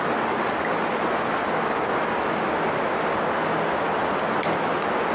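Steady outdoor ambience: an even hiss with a thin, high, continuous drone, and one short click about four and a half seconds in.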